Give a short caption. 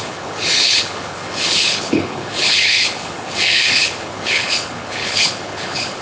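Leaf Twig single-edge safety razor scraping through stubble on the lathered neck, against the grain.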